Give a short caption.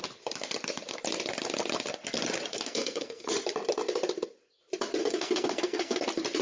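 A raw egg shaken hard inside a lidded plastic container, knocking and sloshing against the walls in fast rattling bursts: a short burst, a few single knocks.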